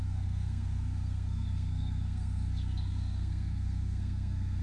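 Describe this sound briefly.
A narrowboat's diesel engine running at steady cruising speed: a loud, unbroken low drone, heard from the stern where the noise comes up through the deck boards.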